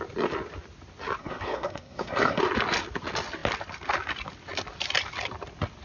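Saint Laurent leather wallet-on-chain being handled and opened: leather rustling and crinkling, with a sharp click about three and a half seconds in and a softer one near the end.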